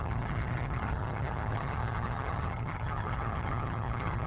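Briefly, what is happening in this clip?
Electric RC truck motor and gearbox whining under load while pulling a chained truck, with tyres scrabbling on gravel.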